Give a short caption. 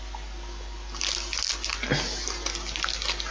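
Plastic chocolate-bar wrapper crinkling as it is picked up and handled.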